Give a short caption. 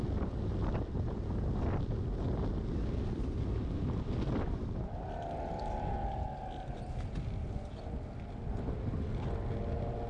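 Steady wind rush on the microphone of a camera riding along on a road bicycle.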